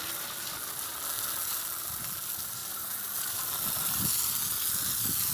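Garden hose spray from a pistol-grip nozzle, a steady hiss of water jetting onto a wall and concrete floor, growing louder about three and a half seconds in.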